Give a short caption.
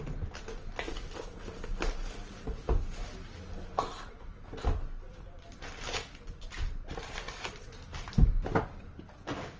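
Foil trading-card packs (Panini Prizm basketball hobby packs) and box wrapping being torn open and crinkled by hand, in repeated irregular bursts of crackling.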